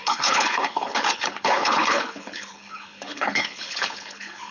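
Dishes and utensils clinking and knocking against each other in a stainless-steel kitchen sink as they are moved about. The clinks come thick and fast for the first two seconds, then thin out, with a few more knocks about three and a half seconds in.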